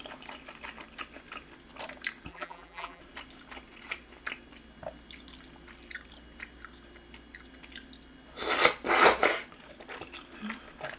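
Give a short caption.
Wide Chinese glass noodles in spicy red sauce slurped and chewed close to the microphone. Loud slurps come in bursts.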